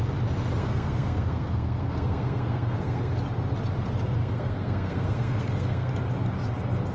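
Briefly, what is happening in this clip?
Inside a heavy truck's cab while driving on a highway: a steady, low engine drone under continuous road and wind noise, starting abruptly a moment in.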